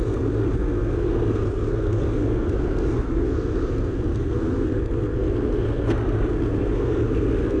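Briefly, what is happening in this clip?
Wind rushing over the microphone of a camera on a road bicycle's handlebars at racing speed, mixed with the hum of the tyres on asphalt. Loud and steady throughout.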